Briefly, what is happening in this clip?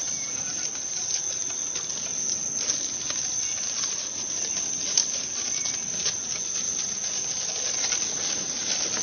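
Forest insects droning steadily at one high pitch, with scattered rustling and a few sharp snaps of leaves and twigs.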